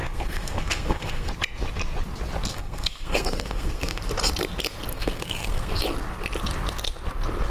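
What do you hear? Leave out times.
Close-miked eating: biting, chewing and pulling apart braised meat on the bone, a dense run of loud clicks and crackles throughout.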